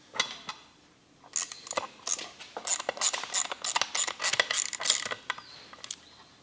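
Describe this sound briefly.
Small metal parts of a carburetor accelerator linkage clicking and clinking as they are fitted by hand.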